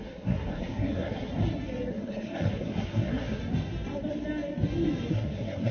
Colegio Militar, La Paz - Colegio Militar
por Fernando Hidalgo